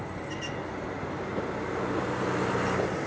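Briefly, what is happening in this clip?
Kanto Railway KiHa 2001 diesel railcar passing close by at low shunting speed.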